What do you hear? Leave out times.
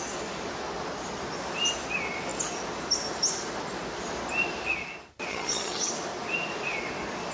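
Woodland birds calling.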